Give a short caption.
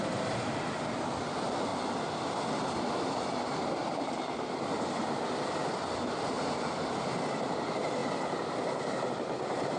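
A long container freight train hauled by an EF210 electric locomotive passing close by at speed: a steady, loud running noise of wagon wheels on the rails as the container wagons go by.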